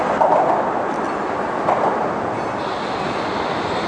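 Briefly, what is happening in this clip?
Freight train rolling along the track.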